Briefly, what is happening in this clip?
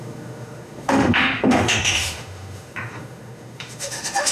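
A pool shot.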